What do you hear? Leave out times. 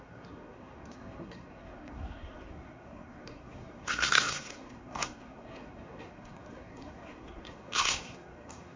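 Crisp fried papad (papadum) being bitten and crunched in the mouth: a handful of sharp crunches.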